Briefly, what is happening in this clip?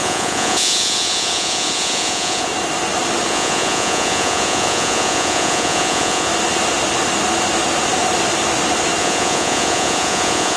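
Computer panel saw running: a steady whooshing machine noise with a faint high whine.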